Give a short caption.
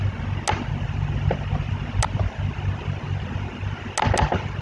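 Computer mouse clicking.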